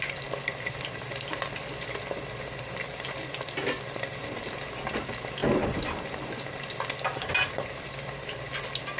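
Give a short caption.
Panko-breaded catfish pieces deep-frying in hot oil in a stainless steel pot: a steady sizzle full of fine crackles. There are a few louder bursts.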